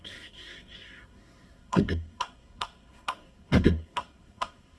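Didgeridoo played in short rhythmic phrases. A fading breathy rasping in the first second gives way to two loud low drone blasts, about two seconds in and again near four seconds, with short sharp staccato pops between them.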